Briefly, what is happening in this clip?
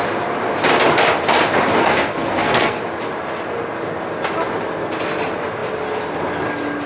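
Cabin noise of a Scania N230UD double-decker bus on the move: a steady drone of engine and drivetrain.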